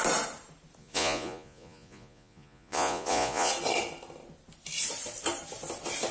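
A metal spoon clinks against stainless steel and aluminium dishes a few times as dried drumstick (moringa) leaves are moved. From about five seconds in comes steady scraping and rustling as the dry leaves are stirred with a metal spatula in an aluminium pan, dry-roasting them.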